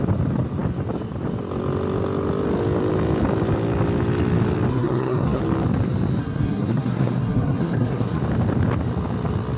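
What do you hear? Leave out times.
Motorcycle engine running while riding at road speed, with wind rushing over a helmet-mounted phone microphone.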